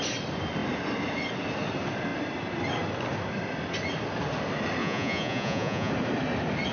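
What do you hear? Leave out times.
A long intermodal freight train's container and trailer cars rolling past close by: steel wheels rumbling and clacking over the rail joints, with a few sharp metallic clanks.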